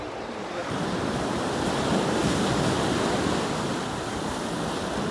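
Ocean surf washing against a rocky shore, swelling about a second in and easing slightly near the end, with wind on the microphone.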